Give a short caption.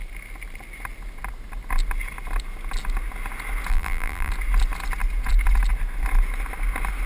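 Mountain bike descending a dirt trail: steady wind rumble on the microphone, tyre noise on dirt, and the frame rattling and clicking over bumps.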